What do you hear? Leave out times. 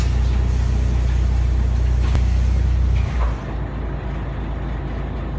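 Inside a Scania L113TRB bus: its 11-litre six-cylinder Scania DSC1171 diesel runs with a heavy low drone.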